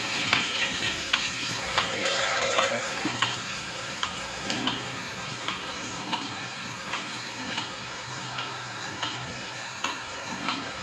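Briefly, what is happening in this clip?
Single-bucket milking machine milking a cow.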